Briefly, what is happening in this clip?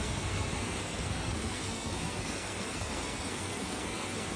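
River in flood, brown water rushing and churning in turbulent rapids: a steady, even rush of water.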